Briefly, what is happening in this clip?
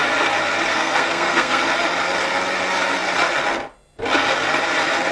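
Orpat 1200-watt mixer grinder running at full speed, grinding ginger with a little water into paste in its stainless steel jar.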